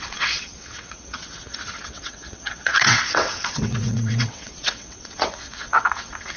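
Small white paperboard box handled and opened by hand: a sharp cardboard snap and rustle about two and a half seconds in, then a few light clicks and rustles of paper packaging. A faint steady high whine runs underneath.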